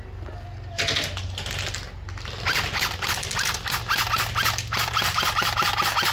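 M4-style airsoft rifle firing at close range: a short rattling burst about half a second in, then a steady run of sharp shots at about five a second until the end.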